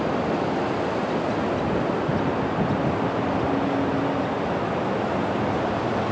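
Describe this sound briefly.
Ocean surf breaking just offshore and washing up the shore, a steady rushing sound.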